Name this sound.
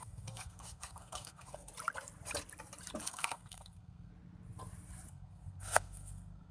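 knife chopping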